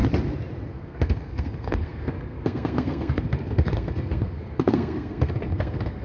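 Aerial fireworks shells bursting, an irregular string of sharp bangs, several a second at times, over a constant low rumble.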